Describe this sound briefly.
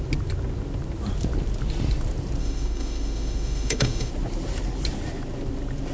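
Inside a slow-moving car.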